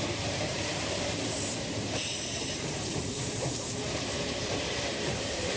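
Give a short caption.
Kintetsu 26000 series electric express train running past close by as it slows into the station: steady wheel-on-rail rumble with some clacking over the rail joints.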